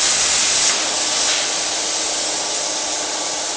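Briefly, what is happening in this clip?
Plasma torch of a portable CNC cutting machine cutting steel plate: a loud, steady hiss.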